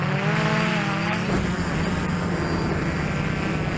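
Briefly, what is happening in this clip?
DJI Flamewheel F450 quadcopter's brushless electric motors and propellers running loudly, heard from on board, a steady hum whose overtones swing up and down in pitch several times as the motor speeds change.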